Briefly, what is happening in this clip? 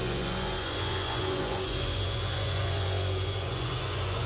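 Porter-Cable corded jigsaw running steadily, its blade sawing through the plastic top of a 55-gallon drum.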